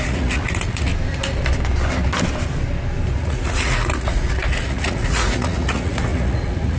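Glossy magazine pages being handled and turned: a scattering of short, crisp paper rustles and flicks over a steady low hum.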